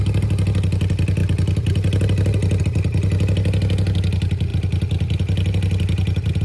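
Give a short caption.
Ducati SuperSport's 937 cc L-twin idling steadily through an Austin Racing aftermarket exhaust, loud and even.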